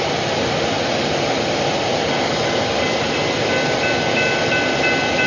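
Steady rushing noise of wind and rain, with a distant CN locomotive horn sounding from about halfway through, its high chord tones fading in and out.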